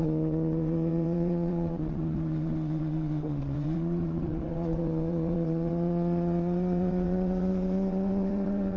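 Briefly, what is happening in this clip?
Suzuki GSX-R1000's inline-four engine running under way at steady revs, its pitch drifting slowly up and down with the throttle.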